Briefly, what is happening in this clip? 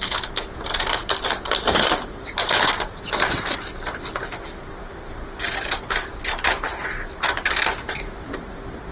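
Scissors snipping through grid paper in short, irregular cuts, faint and intermittent, with the paper handled between snips.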